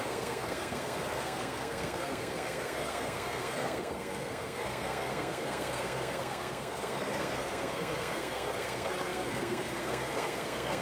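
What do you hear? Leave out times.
Off-road buggy driving along a rough dirt track: its engine running steadily under way, mixed with rumble from the tyres on the track.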